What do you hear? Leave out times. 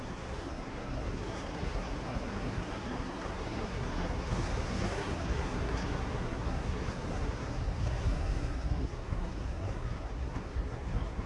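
River rapids rushing steadily around a canoe, with wind rumbling on the microphone.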